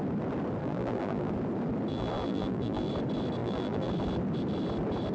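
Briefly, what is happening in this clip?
Wind rushing over the microphone on a moving motorcycle, with road and engine noise beneath, steady throughout.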